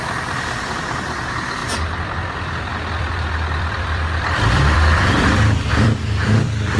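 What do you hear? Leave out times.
Scania R580's V8 diesel heard through its side-exit exhaust pipes.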